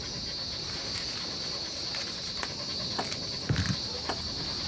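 Steady high-pitched insect chirring, like crickets, with a few scattered clicks and a sharper knock a little past halfway.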